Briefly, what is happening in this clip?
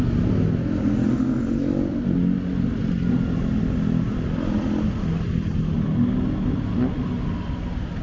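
Motorbike engine and surrounding city traffic heard from the pillion of a riding motorcycle taxi.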